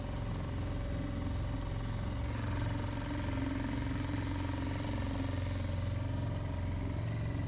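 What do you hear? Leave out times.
A small boat's outboard motor running steadily at cruising speed, heard from on board an inflatable dinghy.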